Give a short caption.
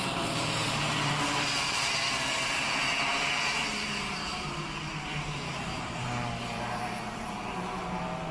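Several cadet racing kart engines buzzing, their pitch rising and falling as the karts accelerate and slow through the corners.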